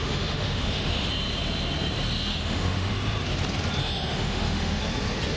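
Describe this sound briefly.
Dense traffic horns.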